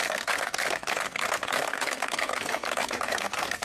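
A crowd clapping: a dense, continuous patter of sharp hand claps, several a second.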